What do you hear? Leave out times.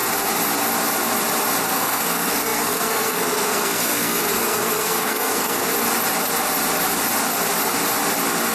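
A 2006 Haas TM-2 CNC toolroom mill running: a steady machine hum with several fixed tones over a hiss.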